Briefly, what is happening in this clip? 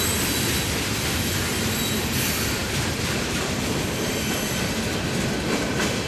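Freight cars, open-top hoppers and tank cars, rolling steadily past, their wheels clattering over the rails.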